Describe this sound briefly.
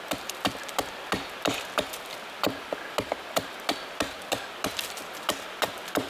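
Hatchet splitting thin sticks of kindling against a log.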